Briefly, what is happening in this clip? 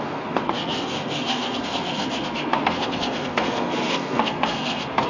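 Chalk writing on a blackboard: a run of short scratching strokes and small taps as words are written out, over a steady low background hum.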